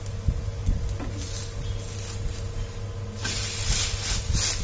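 Semolina uttapam being turned over in a hot nonstick pan with a wooden spatula: a few soft knocks, then a burst of sizzling about three and a half seconds in as the vegetable-topped side goes down onto the hot pan.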